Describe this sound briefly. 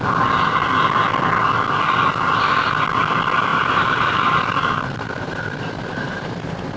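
Cabin noise of a natural-gas car driving at moderate speed: steady engine and tyre-on-road noise.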